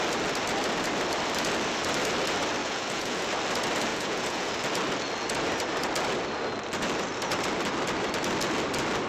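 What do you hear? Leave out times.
Aerial fireworks exploding in a dense, unbroken barrage, the bangs and crackle running together with no pause between them. The sound is so loud that the recording stays at its limit throughout.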